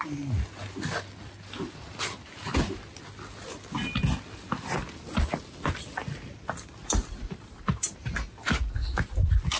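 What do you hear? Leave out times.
Footsteps, knocks and the rustle of woven plastic sacks of unhusked rice being carried and handled.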